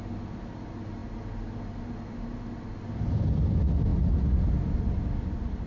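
A deep, low rumble that swells louder about halfway through and then eases off slightly.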